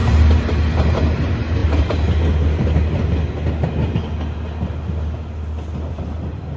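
The Seto Ohashi Anpanman Torokko, a KiHa 185 diesel railcar hauling an open trolley car, runs past and pulls away. Its low engine hum and the clicking of its wheels over the rail joints fade steadily as it goes.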